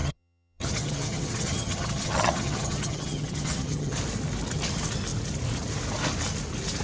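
Dry fallen leaves crackling and crunching underfoot as a macaque walks and forages over them, with steady wind rumble on the microphone. The sound cuts out completely for about half a second near the start.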